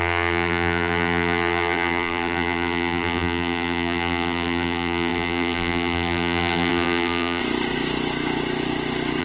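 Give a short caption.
Engine of a Junior Peterson swingblade sawmill running steadily.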